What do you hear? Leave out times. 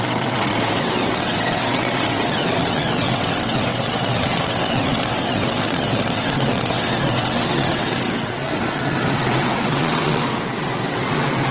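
Mini unlimited pulling tractor engines running loud.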